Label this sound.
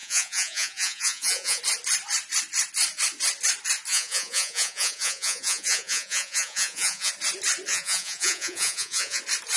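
robot motor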